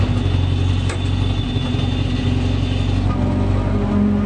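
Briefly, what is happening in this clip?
A Group H Opel Kadett C slalom car's engine being driven hard through a cone slalom, its pitch rising and falling again and again as it accelerates and lifts between gates.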